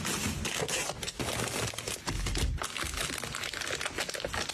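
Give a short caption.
Plastic packaging crinkling and rustling as wrapped items are handled and put away, with many small clicks.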